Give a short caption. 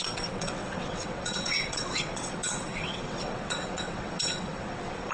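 Metal spoon clinking and scraping against crockery as curd is scraped out of a ceramic bowl into a bowl of semolina: a string of light, irregular clinks with a brief ring after each.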